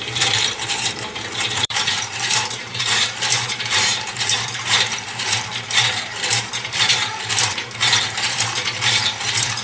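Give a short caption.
Workings of a small mechanical automaton running.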